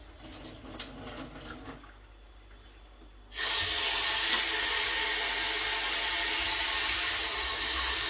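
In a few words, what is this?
water tap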